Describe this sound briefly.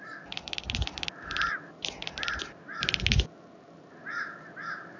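Devon Rex cat chattering: bursts of rapid clicking, like a little machine gun, the cat's reaction to crows it is watching. Crows caw with short calls between the bursts.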